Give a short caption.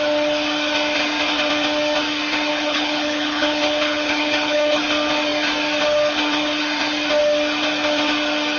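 CNC router spindle running at a steady high pitch while its bit carves into a solid wood door panel. A cutting hiss and higher overtones come and go as the bit moves through the wood.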